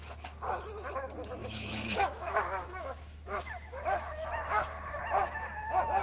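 Alaskan malamute vocalising in a run of short whining, yipping calls that rise and fall in pitch.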